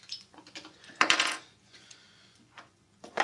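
Small toy robots and pieces clinking and clattering as hands pick them up and handle them over the arena floor: a few light clicks, a louder clatter about a second in, and another near the end.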